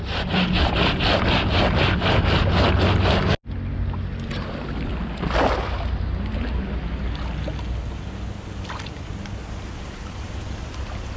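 Fast, even scraping strokes, about five a second, for some four seconds, cutting off abruptly. After that, a steady background hiss with a single louder swish about five seconds in.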